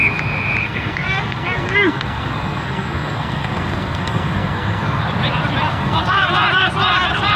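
A siren sounds one steady note for just over a second as play starts at an Australian rules football match, followed by steady wind on the microphone and shouting voices of players and spectators, busiest near the end.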